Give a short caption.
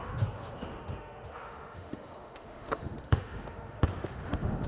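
Basketball game: a ball bouncing on the court.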